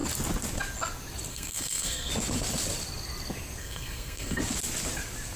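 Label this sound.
junglefowl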